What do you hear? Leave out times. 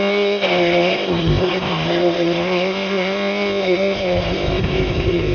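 A two-stroke racing kart engine at full race pace, heard from on board.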